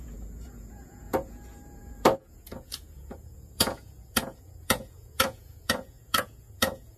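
A hand tool striking wood in repeated sharp blows: a couple of strikes, then a steady rhythm of about two blows a second.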